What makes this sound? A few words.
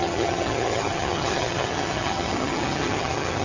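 abrasive cutter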